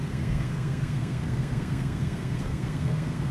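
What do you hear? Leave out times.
Steady low rumble and hiss of a Boeing 737-800's cabin ventilation heard inside the parked aircraft during boarding, with a few faint clicks.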